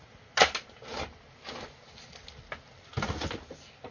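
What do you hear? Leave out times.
Shovels scraping and digging into dirt and rubble, with loads tipped into a metal wheelbarrow.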